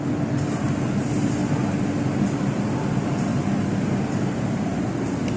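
Steady hum of an East Rail line electric train standing at the platform with its doors open, its air-conditioning and equipment running, with a steady low tone in the hum.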